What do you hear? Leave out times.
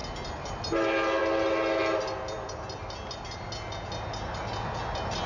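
Approaching freight train's diesel locomotive air horn sounding three blasts.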